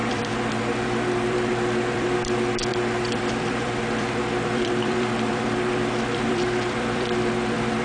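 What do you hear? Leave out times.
A steady machine hum made of several held tones.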